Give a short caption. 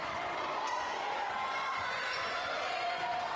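Basketball game sound in a gym: the ball bouncing on the hardwood floor in short knocks, over a steady wash of crowd and player voices echoing in the hall.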